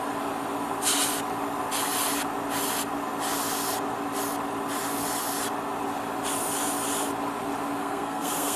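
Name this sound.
airbrush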